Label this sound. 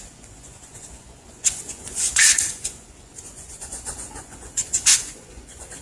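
pen on paper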